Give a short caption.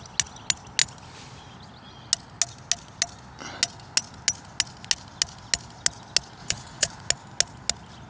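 Steel DOGYU KFH08 hammer striking a metal tent stake in turf.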